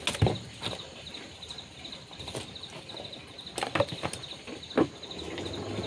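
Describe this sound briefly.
Sharp clinks and knocks of metal bars and charcoal being moved about a charcoal forge.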